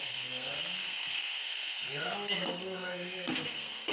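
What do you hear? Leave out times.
Sliced onions and spices frying in oil in a steel pot, a steady sizzle, while a spoon stirs them and knocks sharply against the pot a few times.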